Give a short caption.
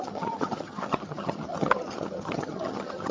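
Footsteps of a crowd of children walking and jogging on asphalt, many scattered steps at once, with a jumble of children's voices chattering.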